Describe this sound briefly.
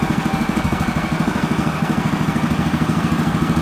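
The gasoline engine of a Woodland Mills HM130MAX portable bandsaw mill running steadily just after starting.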